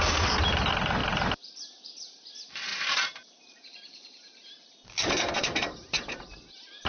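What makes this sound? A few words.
tractor engine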